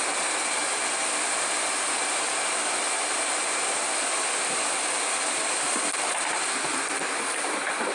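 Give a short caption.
Steady room hiss.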